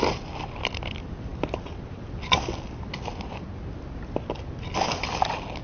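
Dry gravelly soil and leaf litter crunching and scraping as it is dug with a hand pick and raked through by hand, in several short bursts, with one sharp knock about two and a half seconds in.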